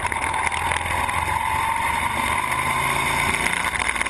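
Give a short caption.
Buell XB12S's 1203 cc air-cooled V-twin running under way, with wind and road noise. The engine pitch rises and falls slowly as the bike speeds up and eases off through the bends.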